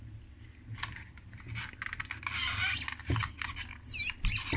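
Handling noise from a small opened power supply in a plastic case: scattered clicks and light knocks, a scraping rustle about halfway through, and a short wavering squeak near the end as the case and chassis rub while being moved.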